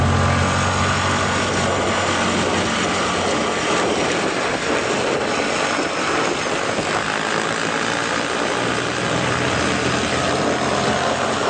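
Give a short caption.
Small motorbike engines running at steady riding speed, mixed with the rush of wind and tyres on gravel.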